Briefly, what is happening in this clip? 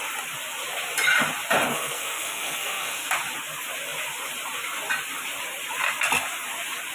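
A few light taps and knocks as crisp garlic puris are set down and arranged on a serving plate, over a steady hiss.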